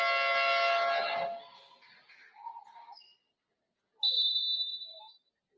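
A basketball arena's game buzzer sounds for about a second and a half, apparently ending the time-out. About four seconds in, a referee's whistle gives one short blast.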